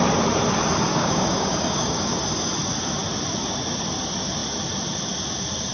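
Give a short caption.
Steady rushing engine noise from a distant passing vehicle, slowly fading away.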